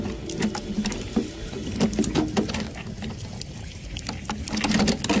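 A dense, irregular patter of sharp clicks and crackles.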